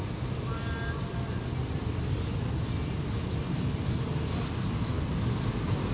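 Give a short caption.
Steady outdoor city traffic noise.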